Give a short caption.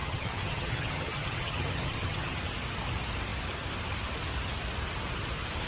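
Shallow river water flowing steadily over a stony riffle, a constant rush.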